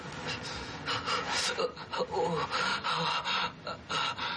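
A man gasping and breathing raggedly, a run of rasping breaths from about a second in, with bedclothes rustling as he moves in bed.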